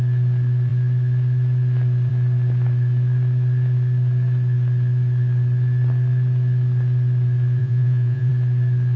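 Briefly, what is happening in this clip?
A steady low pure tone from the loudspeaker-driven vibrating membrane, with fainter higher overtones. The tone does not change in pitch or loudness. This is the vibration that shapes the plastic mass on the membrane into balls.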